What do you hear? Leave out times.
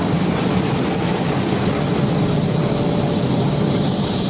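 Corn flakes production line machinery running: a loud, steady mechanical noise with a hiss on top, whose tone shifts slightly a couple of times.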